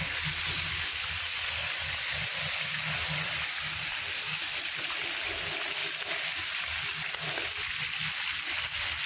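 Marinated chicken pieces frying skin-side down in hot oil in a non-stick pan: a steady sizzle.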